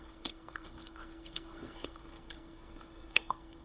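Close-up mouth sounds of eating cherry jubilee ice cream: soft smacks and small chewing clicks, with two sharper clicks a little past three seconds. A faint steady hum underneath.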